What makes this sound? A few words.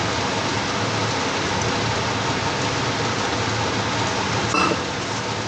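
room noise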